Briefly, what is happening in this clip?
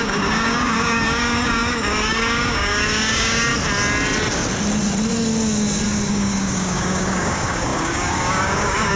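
Two-stroke racing kart engine heard from onboard at speed, its note climbing as it accelerates out of each corner and dropping as it brakes for the next, over and over through the lap.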